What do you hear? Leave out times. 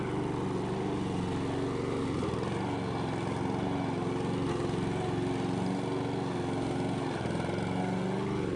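Walk-behind gas lawn mower engine running steadily while cutting grass.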